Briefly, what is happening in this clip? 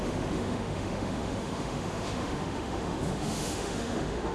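Madrid Metro trains in an underground station: the steady rumble of a train coming out of the tunnel and running along the platform.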